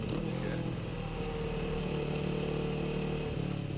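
Kawasaki Ninja 650's parallel-twin engine running under way at fairly steady revs, heard from a bike-mounted camera, its note easing slightly about three and a half seconds in.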